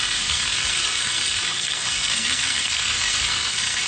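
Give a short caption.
Oxy-fuel cutting torch cutting steel plate: a loud, steady hiss of the cutting jet.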